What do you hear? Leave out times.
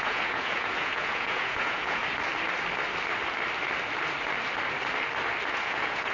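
A large audience applauding steadily.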